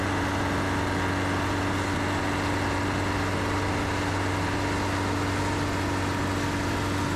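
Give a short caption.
Boat engine running steadily at cruising speed, a constant low drone under a rushing hiss.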